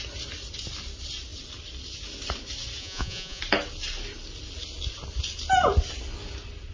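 Baby monkey giving a few short, high-pitched squeaks. The last and loudest, a little before the end, is a longer cry that falls in pitch.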